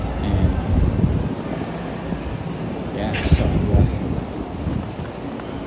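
Wind buffeting a handheld camera's microphone in a low, uneven rumble, with indistinct voices and a brief hiss about three seconds in.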